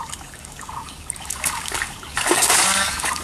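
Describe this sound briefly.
A cast net being drawn in through shallow pond water.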